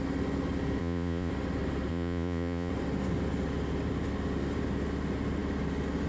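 Steady road and engine noise of a moving car, heard from inside its cabin.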